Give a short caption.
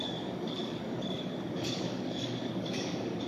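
Platen-type die punching machine running, a steady rumbling mechanical clatter from its drive and moving platen.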